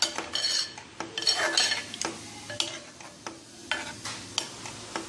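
Metal ladle stirring koftas in a thin, freshly watered curry gravy in a metal pot, with irregular clinks and scrapes against the pot's side and bottom, one or two a second.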